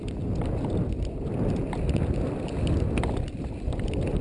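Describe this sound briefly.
Wind buffeting the microphone of a camera riding on a mountain bike, with the clicks and rattles of the bike and its boom camera mount jolting over a dirt trail.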